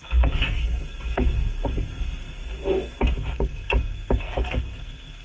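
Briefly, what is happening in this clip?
Plastic LEGO bricks clicking and snapping together and pieces knocking on a tabletop as a carriage model is assembled by hand.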